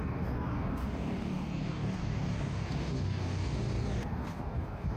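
City street traffic noise: a steady rush of cars driving past. It turns duller about four seconds in.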